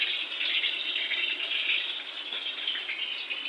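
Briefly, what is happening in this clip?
Gram-flour-coated, marinated chicken pieces deep-frying in a pan of hot oil.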